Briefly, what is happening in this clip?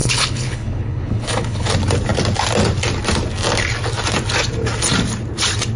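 Plastic cling film being pulled out, torn and crinkled as it is pressed around a glass baking dish. Irregular rustling and crackling, with sharper crackles throughout.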